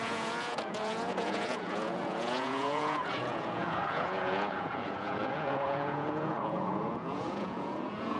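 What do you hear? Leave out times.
Cars drifting in tandem: engines revving up and down under power while their rear tyres squeal and skid across the asphalt.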